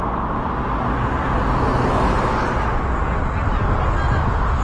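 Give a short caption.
A car driving along a road: steady road and wind rumble, with a few short high chirps now and then.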